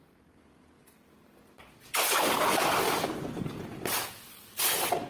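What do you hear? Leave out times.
A freshly cast, still-hot metal ingot quenched in a bucket of water.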